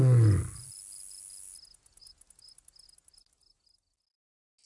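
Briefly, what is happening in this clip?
Crickets chirping in a steady high pulse.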